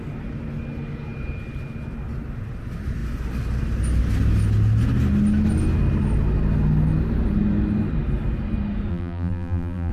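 Road traffic with a motor vehicle passing close by: its low engine rumble swells from about three seconds in, is loudest around the middle, then slowly fades over the steady traffic hum.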